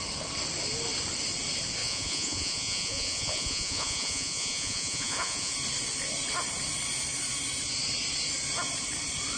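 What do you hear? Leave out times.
Tropical forest ambience: a steady high-pitched insect chorus, with scattered short calls and a few sharp clicks.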